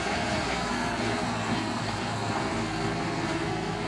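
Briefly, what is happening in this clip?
Heavy farm machinery running: a forage harvester chopping maize and a Ford 8670 tractor's six-cylinder diesel pulling a silage trailer alongside.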